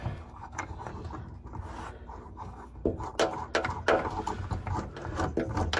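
Hand-threading a knob onto the bolt of a tonneau cover's rail clamp: soft rubbing and scraping of the small parts, then a run of sharp clicks and taps from about two and a half seconds in. The loudest click comes about three and a half seconds in.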